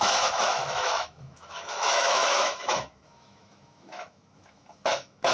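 Scraping and rustling of a plastic ice container being taken out of the freezer and handled, in two stretches of about a second each, then three sharp clacks near the end as ice cubes are reached for in the container.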